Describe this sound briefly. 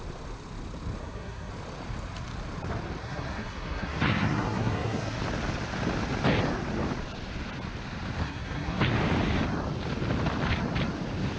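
Wind buffeting the microphone of a camera mounted on a moving car, over the low rumble of the car on a rough asphalt road.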